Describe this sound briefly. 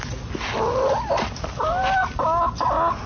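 Domestic hens clucking and calling.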